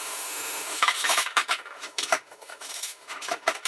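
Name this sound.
cordless drill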